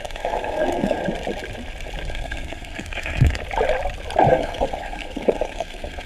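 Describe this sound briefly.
Water heard through a submerged camera.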